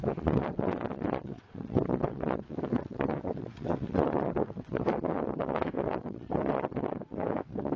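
Wind buffeting the microphone in uneven gusts, a loud rushing noise that surges and drops every second or so.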